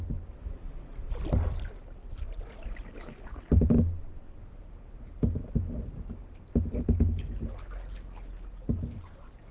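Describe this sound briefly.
Kayak paddle strokes.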